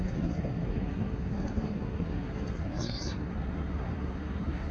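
Steady outdoor rumble of wind and sea on an open beach, with a small bird chirping a few times high and briefly, loudest about three seconds in.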